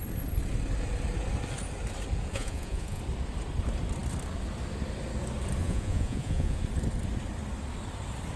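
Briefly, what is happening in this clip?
Bicycle rolling over paving, heard from a bike-mounted camera as a steady low rumble of road vibration and wind on the microphone.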